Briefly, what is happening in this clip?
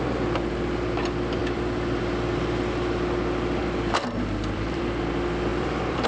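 Backhoe loader's diesel engine running as the rear bucket digs.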